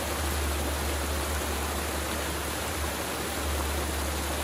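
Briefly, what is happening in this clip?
Mountain river flowing steadily.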